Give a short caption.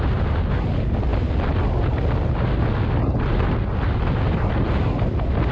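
Steady low wind roar on the microphone while riding a Yamaha XMAX 250 maxi scooter at road speed, with the rumble of the engine and tyres on the asphalt underneath.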